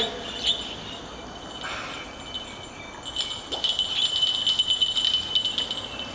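Fishing reel clicking and whirring while a hooked fish is played on a bent spinning rod: a thin high whir with fast, dense ticking that grows much stronger about halfway through.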